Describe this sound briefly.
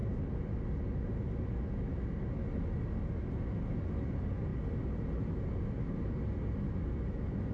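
Steady cabin noise inside a CRJ-900LR regional jet in flight: a deep, even rumble of airflow and its two rear-mounted turbofan engines, with a thin steady whine above it.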